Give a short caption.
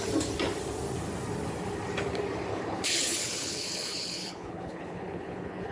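ÖBB class 5047 diesel railcar running into a station.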